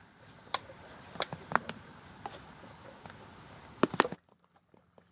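A few scattered sharp taps or knocks, the loudest pair a little past three and a half seconds in, after which the sound drops almost to silence.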